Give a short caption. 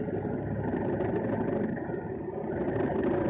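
Big motorcycle engine running under load on a dirt road.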